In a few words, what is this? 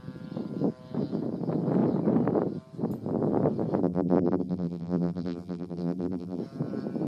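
RC plane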